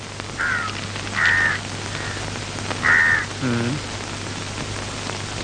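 Crows cawing several times, short calls about a second apart, over a steady background hiss.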